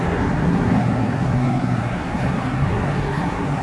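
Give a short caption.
Strasburg Rail Road No. 90, a 1924 Baldwin 2-10-0 steam locomotive, approaching under steam: a steady rumble with a low, held hum running through it.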